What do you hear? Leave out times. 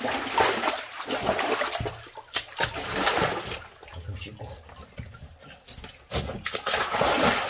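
Water splashing and sloshing in a spring-fed rock pool inside a small cave, coming in uneven surges with short lulls.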